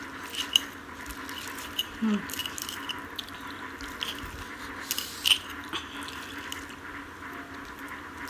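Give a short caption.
Eating instant fried noodles: a metal spoon and fork clink and scrape on a ceramic plate, with chewing and wet mouth smacks in between. The sounds are scattered short clicks over a quiet background.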